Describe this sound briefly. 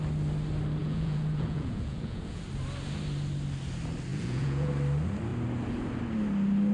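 Jet ski engine running under way.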